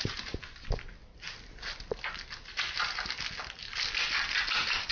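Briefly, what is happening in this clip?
A cat wrestling and kicking a plush catnip kicker toy on a towel mat.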